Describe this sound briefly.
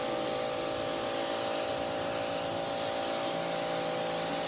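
Electric pressure washer running, its motor whining steadily under the hiss of the water spray hitting a car's paint.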